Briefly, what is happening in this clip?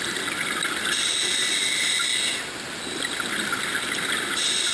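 Scuba diver breathing through a regulator underwater.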